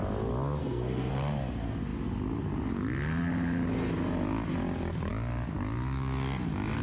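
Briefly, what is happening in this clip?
Enduro motorcycle engine running under changing throttle while riding, its pitch rising and falling.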